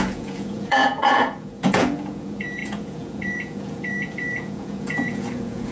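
Microwave oven being started to defrost frozen chicken: clunks and clatters as the door is opened and shut, then five short keypad beeps as the time is set, and the oven starts running with a faint steady hum.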